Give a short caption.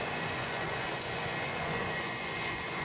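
Business jet's turbofan engines running at taxi power.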